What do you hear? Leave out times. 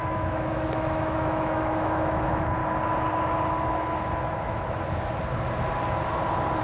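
A consist of four Southern Pacific diesel locomotives working a freight up the grade, a steady low rumble with a steady whine over it.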